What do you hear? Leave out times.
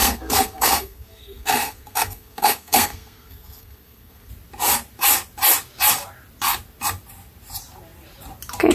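A 180-grit nail file rasping over cured polygel nail extensions, shaping them. It goes in short back-and-forth strokes, in several bursts with pauses between.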